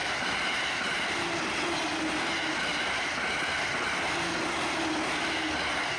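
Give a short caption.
Electric trains rushing past a level crossing at high speed on rain-wet track.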